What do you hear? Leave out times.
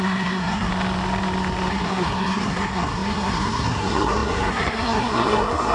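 Suzuki sportbike engine heard from on the bike under way.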